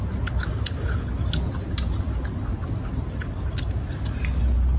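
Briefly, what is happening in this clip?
Crunchy unripe green mango being chewed, a run of short sharp crunching clicks.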